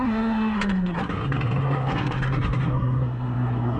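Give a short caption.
Peugeot 106 N1600's 1.6-litre four-cylinder engine heard inside the cabin. It runs at high revs.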